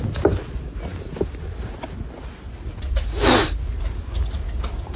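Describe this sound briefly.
Hands handling pizza dough on a wooden board.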